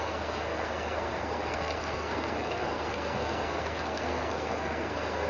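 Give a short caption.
Shallow river water running over and around rounded stones along the bank, a steady, even rush.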